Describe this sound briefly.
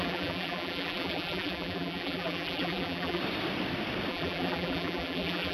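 Rough sea breaking and churning against a ship's hull, a steady rush of surf with wind buffeting the microphone.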